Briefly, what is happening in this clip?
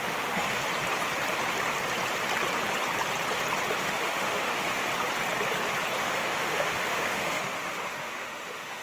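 Shallow rocky stream running over stones, a steady, even rush of water.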